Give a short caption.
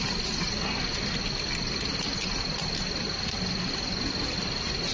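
A steady high-pitched insect buzz over quiet forest background, with scattered small knocks.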